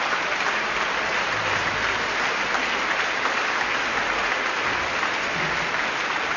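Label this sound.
audience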